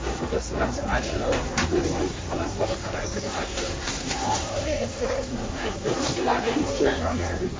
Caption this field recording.
a walk around the market, the city, the country & me: november 19, 2010